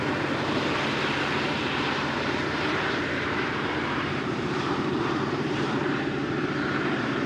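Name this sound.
freight train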